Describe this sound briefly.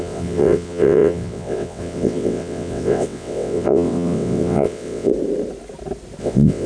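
Muffled underwater sound picked up by a camera in its housing: irregular gurgling and sloshing of river water with scattered knocks and clicks as a diver moves through water plants and handles his gear.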